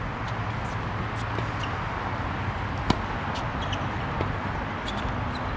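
Tennis rally on a hard court: a ball struck by racquets with sharp pops about every three seconds, the strongest near the end, with fainter ticks of the ball bouncing between. A steady outdoor hiss runs underneath.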